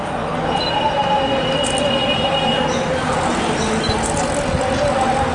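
A group of people singing together in unison, holding long notes, most likely the national anthem sung during a flag salute.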